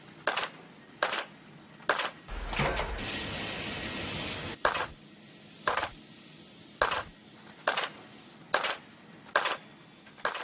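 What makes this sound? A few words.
factory machinery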